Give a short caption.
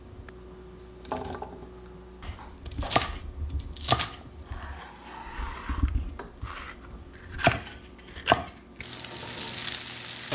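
A cleaver chopping vegetables on a wooden cutting board: a handful of sharp, separate chops.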